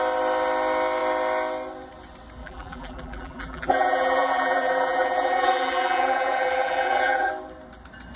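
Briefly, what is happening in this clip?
BNSF diesel locomotive's air horn sounding the grade-crossing signal: two long blasts, one short.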